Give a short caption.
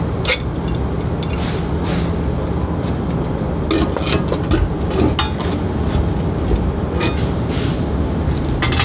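Metal hand tools clinking and knocking against the steel pin box of a fifth-wheel hitch.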